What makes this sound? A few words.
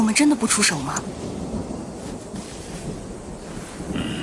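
background rumble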